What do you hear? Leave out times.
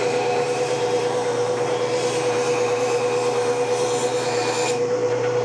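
Vintage Craftsman 4-inch jointer running with a steady motor hum, its cutterhead planing the rough edge of a board smooth.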